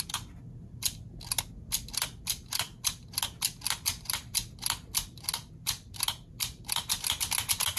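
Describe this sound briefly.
Taurus Model 82 .38 Special revolver's action being worked by hand.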